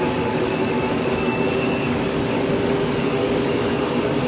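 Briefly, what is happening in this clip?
MAHA chassis dynamometer rollers being spun up by the dyno's drive motor for a coastdown calibration, with no vehicle on them.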